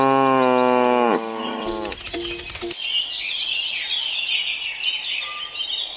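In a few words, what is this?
cow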